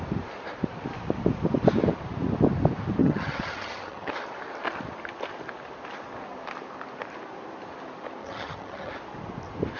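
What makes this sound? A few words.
footsteps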